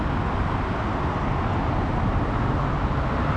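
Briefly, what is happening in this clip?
City street traffic: a steady wash of passing cars.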